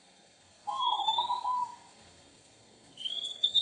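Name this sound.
dove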